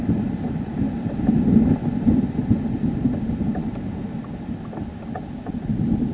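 Low, uneven rumbling noise with a few faint ticks, picked up by a Spypoint Link-4G trail camera's microphone at night; it cuts off suddenly near the end as the camera's recording stops.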